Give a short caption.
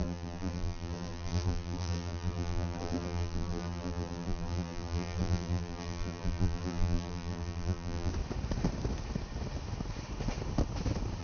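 Passenger train running along the track, heard from on board: a steady loud low rumble of wheels on rails.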